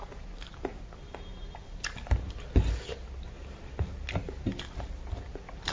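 A person chewing a mouthful of rice and chicken curry eaten by hand, with irregular soft mouth clicks and a duller thump a little under two and a half seconds in.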